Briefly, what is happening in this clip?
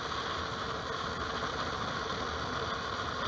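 Riding noise from a Bumoto Regnum on the move: the engine and road noise mixed with wind on the mic.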